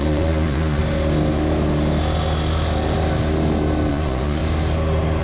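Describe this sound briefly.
Side-by-side UTV engine running at a steady speed.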